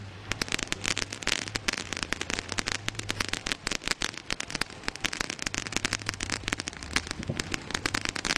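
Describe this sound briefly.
Fireworks going off at ground level.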